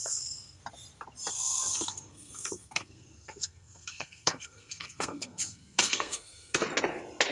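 Handling noise from a handheld phone camera: irregular sharp clicks, knocks and short rustles of fingers and clothing against it while going down stone steps. The clicks come thicker and louder in the second half.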